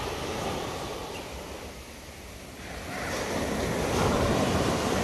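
Ocean surf: waves breaking and washing onto the shore. The rush eases off in the middle and builds again with the next wave.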